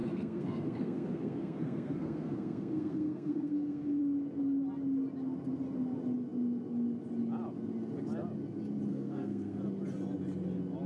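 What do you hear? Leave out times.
Cabin noise of a Southwest Airlines Boeing 737 rolling out on the runway just after touchdown: a loud, steady engine and rolling rumble.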